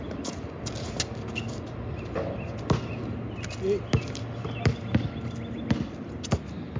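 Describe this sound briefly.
Basketball bouncing on a hard outdoor court: about a dozen sharp bounces at uneven spacing as it is dribbled and passed.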